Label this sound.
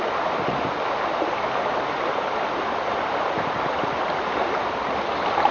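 river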